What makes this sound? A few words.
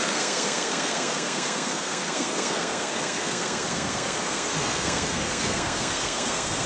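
river rapid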